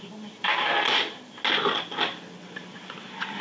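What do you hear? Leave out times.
Rummaging through makeup: small plastic cases and items clattering and being handled.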